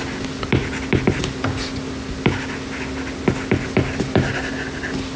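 Stylus tip tapping on a tablet's glass screen while handwriting: faint, sharp, irregular taps, about ten in all, over a steady low hum.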